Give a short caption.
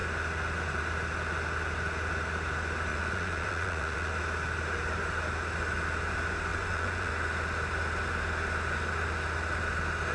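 Robin DR400 light aircraft's piston engine and propeller running with a steady drone in flight, heard from inside the cockpit.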